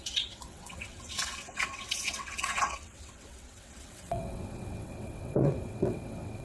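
Boiling water poured in a thin stream from a stainless steel saucepan into a ceramic bowl of ginger and spring onion, trickling and splashing for about three seconds. Later the ceramic bowl knocks against a hard board twice, the first knock the loudest.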